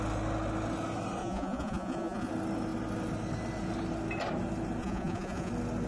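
Tata Hitachi hydraulic excavator's diesel engine running steadily while the boom and bucket work, with one sharp clank about four and a half seconds in as the bucket comes down onto the soil.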